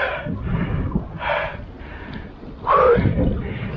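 A cyclist breathing hard close to the microphone: a run of short puffing breaths in and out, the loudest a gasping exhale about three seconds in.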